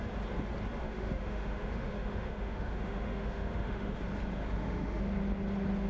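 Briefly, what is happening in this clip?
City bus running, heard from inside the cabin: a steady low rumble throughout.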